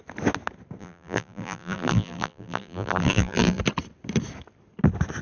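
Irregular clicks, taps and short rustles close to the microphone, several a second, with a brief pause near the end.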